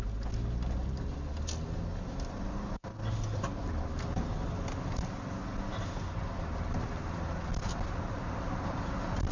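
A car driving at road speed: steady engine drone with tyre and road noise. The sound drops out for a moment about two and a half seconds in.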